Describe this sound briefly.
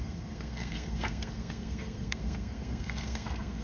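Pages of a CD booklet being turned and handled: soft paper rustles and small ticks scattered throughout, over a steady low hum.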